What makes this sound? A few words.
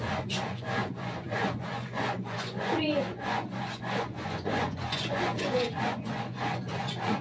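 scraping tool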